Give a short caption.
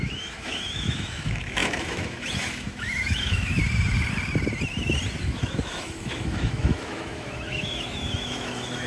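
Electric RC cars driving, their motors whining in a pitch that rises and falls with the throttle over a low rumble.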